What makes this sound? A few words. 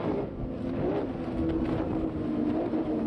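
outboard motor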